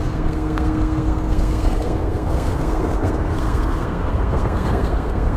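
Wind buffeting the microphone in a steady low rumble, with a faint steady hum that stops about two-thirds of the way through.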